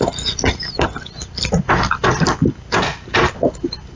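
A person chewing a mouthful of chicken Caesar wrap close to the microphone: a quiet, irregular run of short, wet mouth clicks and smacks.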